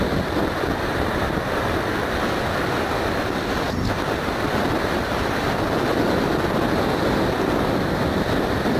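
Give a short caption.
Steady rushing wind noise from airflow over the microphone of a keychain camera riding on a flying RC plane.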